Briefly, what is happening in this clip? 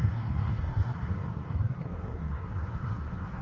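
Boeing 737 jet engines at takeoff power on the takeoff roll, heard from behind as a loud, continuous roar with a deep rumble that swells and fades as the aircraft pulls away.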